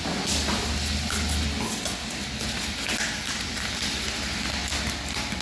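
Handling noise from a handheld camera carried through glass entrance doors: scattered light clicks and taps, with a sharp knock at the very start and a low hum that comes and goes.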